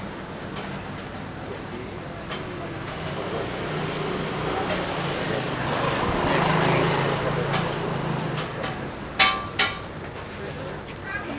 Soundscapes > Urban
20251114 CarreteraCarmelCarrerCalderoBarca Cars Voices Commercial Noisy
Urban Ambience Recording in collab with Coves del Cimany High School, Barcelona, November 2026. Using a Zoom H-1 Recorder.
Cars, Commercial